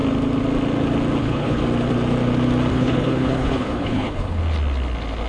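1982 Alfa Romeo Spider's twin-cam inline-four engine running under way, heard from inside the cabin with road noise. The note holds steady, then changes about three and a half seconds in and settles lower.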